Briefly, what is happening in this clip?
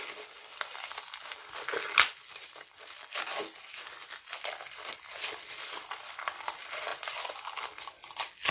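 Clear plastic wrapping film being pulled and crumpled by hand: a continuous run of crinkling with many sharp crackles.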